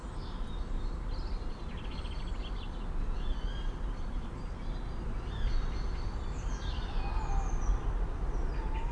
Pergola, Malvern, UK - Early Morning Ambience
5am, the first birds and the last owls, shots, ducks land and take off, traffic begins.